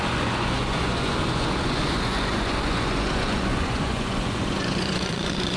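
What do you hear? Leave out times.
Steady wind rushing over the microphone of a rider moving through traffic, with vehicle engines running underneath.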